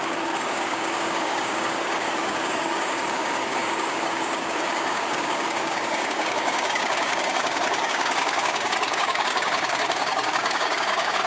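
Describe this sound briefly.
English Electric 16-cylinder turbocharged diesel engine of a Class 50 locomotive, idling steadily.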